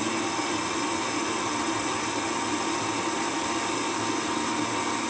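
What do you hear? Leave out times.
Electric countertop blender running steadily, blending bread, eggs, vegetables and yogurt into a smooth paste.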